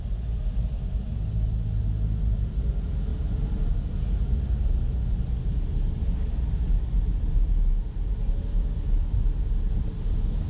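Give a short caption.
Road and tyre rumble of a Chevrolet Bolt electric car driving on wet city streets in light rain, with no engine note.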